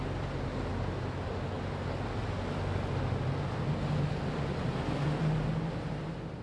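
Boat engines running with a low, steady drone over the wash of surf and wind, fading out near the end.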